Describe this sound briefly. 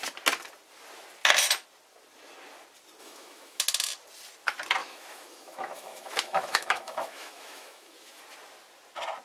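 Small steel parts clicking and clinking on a tabletop as they are picked up and set down: tiny set screws, flat spanners and a small spindle with a drill chuck. The clicks come irregularly, with a few brief louder scrapes.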